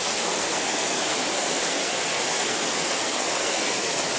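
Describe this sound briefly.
Shallow creek rushing steadily over rocks, an even, unbroken water noise.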